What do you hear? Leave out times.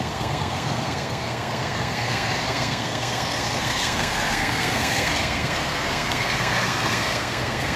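Light rain and gusty wind.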